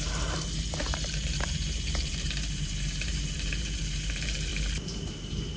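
Handheld milk frother whisking milky coffee in a ceramic mug: a faint, steady hiss of liquid being churned, with a few light clicks early on.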